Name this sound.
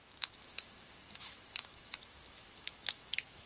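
hedgehog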